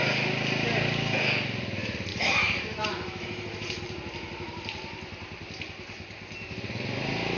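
A motorcycle engine running close by, a steady low putter that eases off in the second half and picks up again near the end.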